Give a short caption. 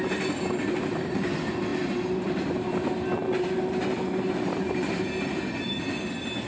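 Herzog ballast hopper cars rolling past on the rails: a steady, loud rumble of wheels on track.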